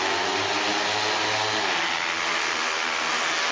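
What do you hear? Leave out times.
Speedway motorcycles racing, their 500 cc single-cylinder methanol engines running loud and continuous, several engine notes overlapping and rising and falling in pitch.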